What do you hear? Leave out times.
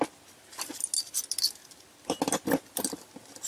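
Steel bars, bolts and nuts clinking and knocking as they are handled and fitted together on a tabletop, in irregular clicks with short pauses between.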